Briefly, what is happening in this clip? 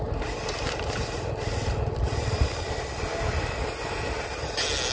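Small electric motors of a toy RC excavator whirring steadily as it moves its arm and digs dirt, with a low rumble underneath.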